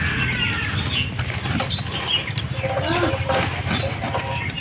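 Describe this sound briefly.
Small birds chirping and twittering in quick, short calls, with a few faint taps of a knife cutting through a fish.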